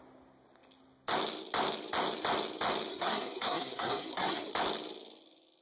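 Taurus PT100 .40 S&W pistol fired rapidly, about ten shots at roughly three a second starting just over a second in, with an echo fading out after the last shot.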